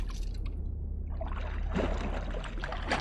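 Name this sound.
water splash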